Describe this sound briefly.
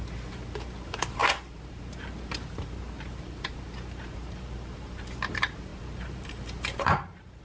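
Kitchen food-prep sounds: a knife cutting an apple by hand, with pieces dropping into a glass cup in a string of clinks and knocks.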